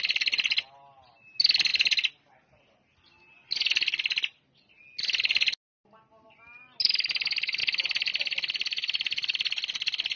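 Female prinia (prenjak) lure call: a rapid, high, ticking trill given in four short bursts, then one long unbroken trill from about six and a half seconds in. Fainter, lower chirps sound in the gaps between bursts.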